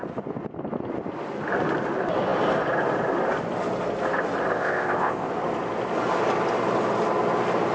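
Engines of a 45-foot Cabo sportfishing boat running at idle alongside the dock, with wind buffeting the microphone.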